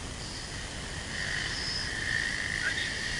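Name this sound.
insects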